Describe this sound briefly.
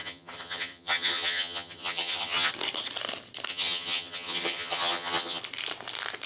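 Foil trading-card booster pack being crinkled and torn open by hand: a long run of sharp crackles and rips.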